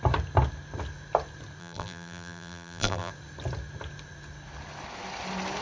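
Wooden spatula stirring pieces of hare liver and heart frying in oil in a deep pan, with several sharp knocks of the spatula against the pan. Near the end a steady hiss swells up.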